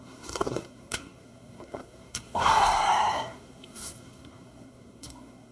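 Close-miked mouth sounds of a man eating raw stone sea squirt: a wet slurp about half a second in, a few small clicks, and a louder breathy rush lasting nearly a second about two and a half seconds in.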